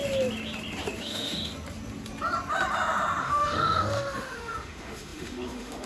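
A rooster crowing once: a long call starting about two seconds in and lasting about a second and a half. Light clicks and rattles of plastic crates being handled under it.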